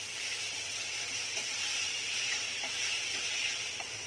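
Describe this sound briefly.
Chopped onion, tomato and green chilli masala frying in hot mustard oil in a steel kadhai: a steady sizzle, with a steel spoon scraping and clicking against the pan a couple of times as it is stirred.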